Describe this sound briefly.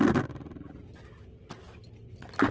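Handling noises in a truck's sleeper cab.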